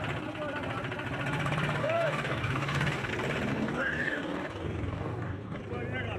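Diesel tractor engine running with a rapid, loud knocking beat, with a crowd shouting over it; the engine sound eases near the end.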